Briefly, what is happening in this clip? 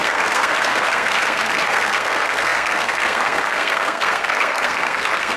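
An audience applauding.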